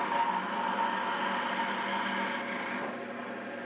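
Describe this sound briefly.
Wood lathe running while a hand turning tool cuts a thin holly spindle, a steady scraping hiss of the cut over the lathe's hum.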